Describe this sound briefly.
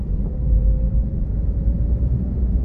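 Steady low rumble of a car's engine and tyres heard from inside the cabin while driving.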